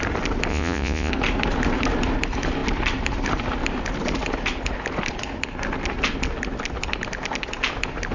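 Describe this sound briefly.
Mountain bike rolling fast down a dirt trail: tyres on rough ground and the bike rattling, a dense, irregular patter of clicks and knocks over a steady rushing noise.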